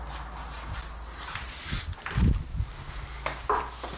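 Handling noise of a router and vacuum hose on a workbench: a few light knocks and one dull thump about halfway through, over a steady low hum.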